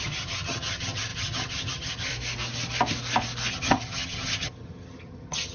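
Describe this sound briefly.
Scrubbing on bathroom fixtures: a gloved hand works a scrubber back and forth on a toilet and a shower floor in quick rhythmic strokes, in several spells.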